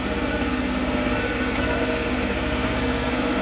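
Steady, even drone of the 2008 Bavaria 30 Cruiser's inboard diesel engine running while the boat motors, heard from inside the cabin.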